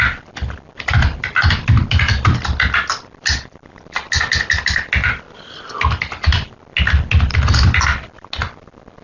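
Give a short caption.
Typing on a computer keyboard: bursts of rapid key clicks separated by short pauses.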